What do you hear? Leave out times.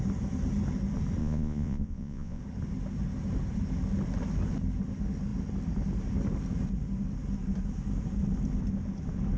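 Steady wind rumble buffeting a bike-mounted camera's microphone at road-racing speed, with tyre and road noise from the bicycle and the pack around it.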